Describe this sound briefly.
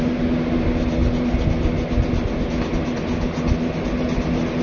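Mechanical pencil scratching across sketchbook paper, shading in strokes, over a steady low hum.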